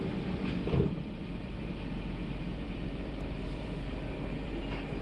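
Steady hum inside a stationary C651 MRT train with its doors closed, with two short clunks near the start and about a second in.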